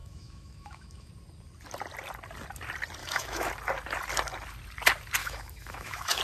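Water being sloshed and splashed in irregular bursts, starting about one and a half seconds in, with sharp clicks mixed through it.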